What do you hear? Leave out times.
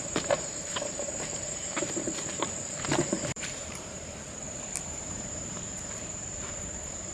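Insects chirring in one steady, high, unbroken tone, with a few scattered light clicks and knocks.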